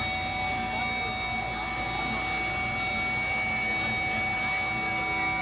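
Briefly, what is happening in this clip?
Electric guitar feedback and distorted amplifier drone from a live metal band on stage: several long held tones over a rough, noisy wash, loud and steady.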